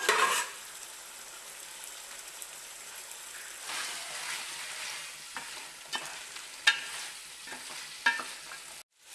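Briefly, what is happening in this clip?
Chicken pieces frying in masala in a metal pot with a steady sizzle, stirred with repeated scrapes and knocks of the spatula against the pot.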